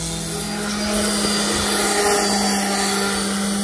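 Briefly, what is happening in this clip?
Electric random orbital sander running steadily as it is worked over a cured concrete countertop, sanding it smooth before sealing.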